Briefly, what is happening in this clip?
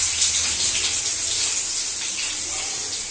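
Chopped onion sizzling as it is tipped into a hot clay pot on a gas flame: a steady hiss.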